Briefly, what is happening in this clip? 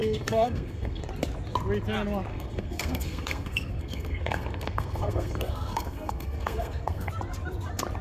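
Pickleball paddles striking a plastic pickleball during a doubles rally.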